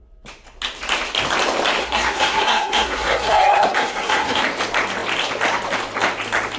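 Audience applause starting about half a second in, after a short hush as the piano dies away, with a brief cheer in the middle.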